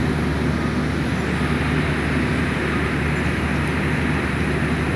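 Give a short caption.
Steady road traffic noise, an even blend of low engine hum and tyre hiss with no single vehicle standing out.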